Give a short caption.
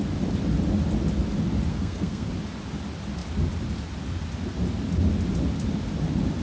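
Steady rain with non-stop thunder.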